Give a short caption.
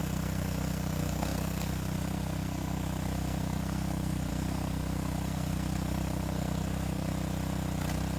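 The SuperHandy 20-ton log splitter's 209cc single-cylinder gas engine running steadily at constant speed, driving the splitter's hydraulic pump.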